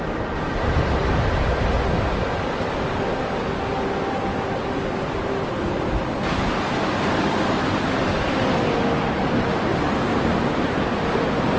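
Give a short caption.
Fast, muddy mountain river rushing over boulders: a steady, loud rush of water.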